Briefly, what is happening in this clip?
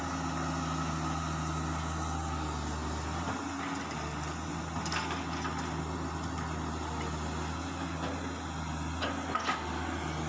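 Komatsu PC200 hydraulic excavator's diesel engine running steadily at working revs.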